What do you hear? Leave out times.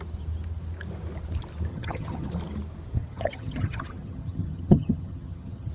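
Kayak paddle in calm river water.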